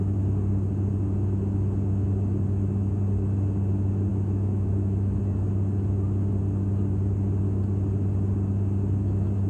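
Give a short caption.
Turboprop airliner's engine and propeller heard from inside the cabin in flight: a steady, loud low hum at a fixed pitch with its overtones, over a constant rushing rumble.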